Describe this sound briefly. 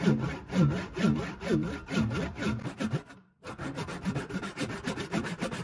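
Sanding with rapid back-and-forth rubbing strokes.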